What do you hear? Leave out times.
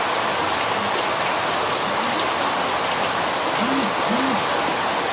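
Steady rain falling on tiled roofs and a paved street, an even hiss.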